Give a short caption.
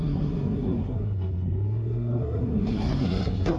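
Old Willys Wagon's engine revving up and down under load while crawling over rough ground, heard from inside the bare metal cab.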